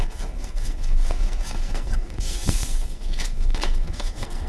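1993 Topps baseball cards being flipped through by hand, one card slid off the stack after another: a run of light cardboard clicks and slides, with a brief swish about halfway through.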